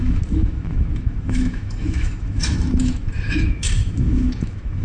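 Bicycle chain clinking and rattling in short, irregular bursts as it is handled and worked off the chainring and rear sprockets, over a steady low rumble.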